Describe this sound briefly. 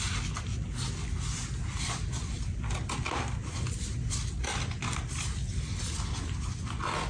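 Gloved hands handling and peeling apart layers of ballistic fabric from a shot armor plate: fabric rustling and fibres pulling loose, with scattered small clicks and a couple of sharper ticks. A steady low hum lies underneath.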